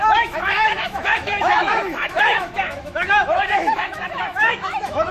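Several people shouting over one another in a heated quarrel, with voices overlapping and no pause.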